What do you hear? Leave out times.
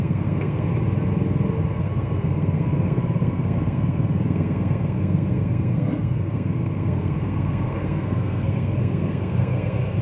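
Hitachi Zaxis 210 excavator's diesel engine running steadily while the boom and bucket are worked, a continuous low drone.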